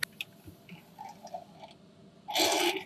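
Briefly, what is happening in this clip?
Steel parts of a homemade scissor jack clinking and knocking against each other and the steel workbench as they are handled and fitted.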